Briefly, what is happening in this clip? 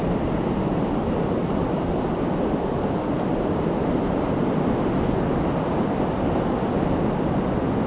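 Pacific surf breaking and washing up a sand beach: a steady, unbroken rush of waves.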